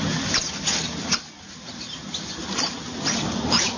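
Baby monkey squealing: a string of about seven short, very high-pitched squeals at uneven spacing.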